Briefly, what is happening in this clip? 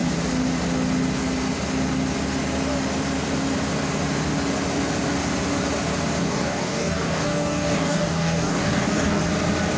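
Inside a 2008 MAN Lion's Classic CNG city bus under way.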